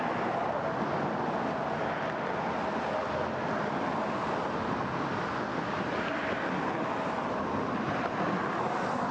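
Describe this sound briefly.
Steady road traffic: the running noise of passing cars.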